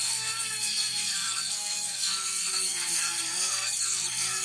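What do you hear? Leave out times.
Cordless Gogonova mini grinder running at its top (third) speed, its small cutoff disc cutting into a hard plastic antenna casing: a high whine whose pitch wavers as the disc is pressed into the plastic.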